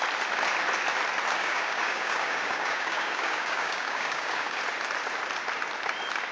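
Audience applauding, a dense steady clapping from a roomful of people.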